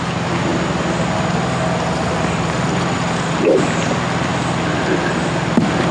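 Steady low hum and hiss of outdoor course ambience on an old golf telecast's sound track. A short, louder sound comes a little past halfway, and a single sharp click comes just before the end.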